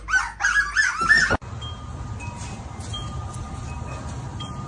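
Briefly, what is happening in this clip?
Young puppies whining and whimpering in a quick series of high, wavering squeaky cries.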